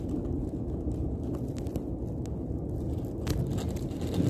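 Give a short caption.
Outdoor ambience.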